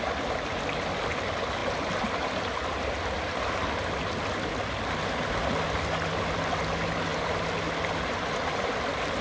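Shallow river rapids: water rushing and splashing over rocks in a steady, unbroken wash.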